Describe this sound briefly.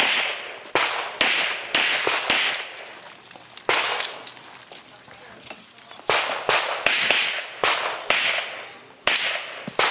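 Pistol shots fired in quick succession, mostly in close pairs, each a sharp crack with a short echo.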